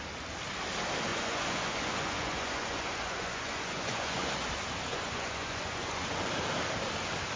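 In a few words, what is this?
sea waves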